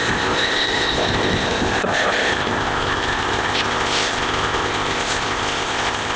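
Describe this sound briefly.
A car's engine running steadily as the car creeps forward, its tyre rolling over and squashing soft objects, with a few faint clicks.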